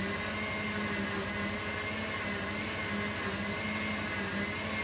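Kitchen blender running steadily at one speed, a constant motor whine, beating a liquid cake batter to dissolve the sugar and beat the eggs.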